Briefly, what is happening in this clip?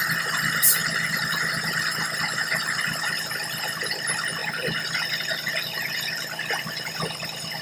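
Heavy diesel truck engine idling steadily.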